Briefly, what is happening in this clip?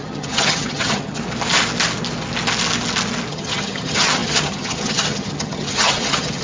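Crinkling plastic packaging as hands handle a clear bag of heat-sealed foil drill packets from a diamond painting kit. Irregular crackles and rustles throughout.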